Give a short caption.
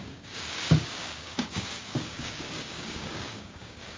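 Plastic wrapping crinkling and rustling as padded chair parts are handled and pulled out of a cardboard box, with a few sharp knocks and bumps.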